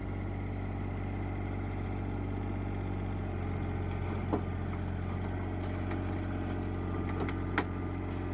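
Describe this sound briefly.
Hyundai R35Z-7A mini excavator's diesel engine running steadily while the machine drives down off a truck.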